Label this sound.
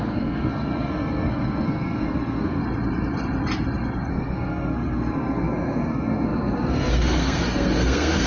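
car engine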